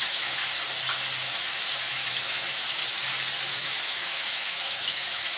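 Marinated chicken pieces shallow-frying in hot oil in a frying pan, with a steady sizzle.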